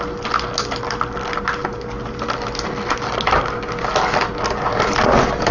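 Clear plastic action-figure packaging being handled: a run of small irregular clicks and crinkles as a figure is worked out of its plastic bag, with one louder knock about four and a half seconds in.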